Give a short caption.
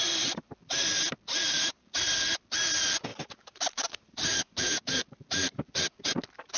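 Cordless drill run in faint short trigger bursts, drilling pilot holes through a thin plywood fence strip into a laminated chipboard sled base.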